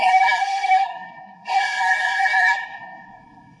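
A wooden train whistle blown in two long blasts of about a second each, each sounding a steady chord of several tones: the signal for the brakes released and the train moving forward.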